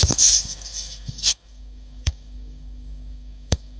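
Rustling handling noise over a buzzing hum, which cuts off abruptly about one and a half seconds in. A low steady hum follows, broken by a few sharp isolated clicks.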